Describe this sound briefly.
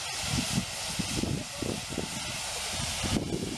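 Steady steam hiss from a standing steam traction engine, mixed with irregular low wind rumble on the microphone.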